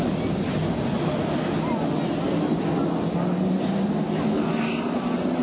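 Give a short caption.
Outlaw super late model stock cars' V8 engines running at racing speed around a short oval, their pitch rising and falling as the cars come by, with voices from the crowd underneath.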